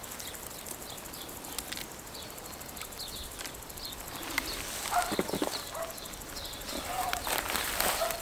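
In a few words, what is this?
tree branches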